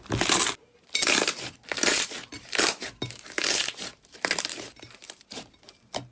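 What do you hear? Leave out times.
Slime being squeezed, pressed and stretched by hand, giving dense crackling and popping as trapped air bursts.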